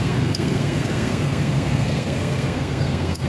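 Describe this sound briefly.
A steady low mechanical rumble runs throughout.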